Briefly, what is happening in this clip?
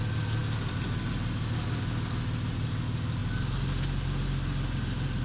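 Jeep Wrangler Rubicon's engine running at low revs as it crawls over the trail, steady.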